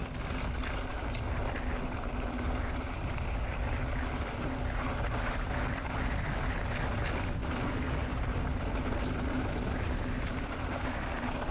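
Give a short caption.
Mountain bike being ridden on a trail, with wind rushing over the microphone and tyre noise in a steady loud rush.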